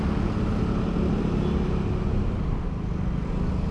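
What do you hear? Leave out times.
Motorcycle engine running steadily while riding, a constant low hum, with road and wind noise and surrounding street traffic.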